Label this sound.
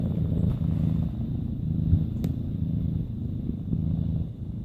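cat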